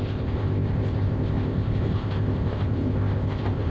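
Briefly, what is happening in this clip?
Chitra Express intercity passenger train running steadily at speed, a continuous rumble of wheels on rails heard from an open coach window.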